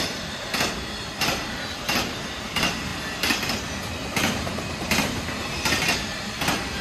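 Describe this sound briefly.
Norfolk Southern intermodal freight train passing at speed.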